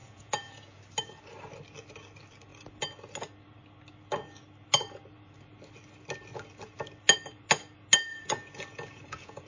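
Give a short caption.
A metal spoon stirring a thick oil-based dressing in a ceramic bowl, clinking against the bowl's sides in a long run of sharp clinks.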